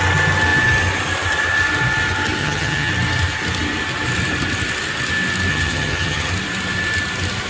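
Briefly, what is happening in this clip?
N-scale tank wagons rolling along model track, their small metal wheels making a fine, even rattling clatter. Under it runs a steady high whine from the model electric locomotive.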